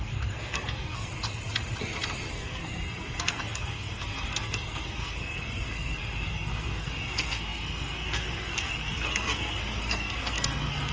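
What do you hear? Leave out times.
A low steady rumble with scattered light metallic clicks and clinks, from a go-kart's roller drive chain and its master link being worked loose by hand.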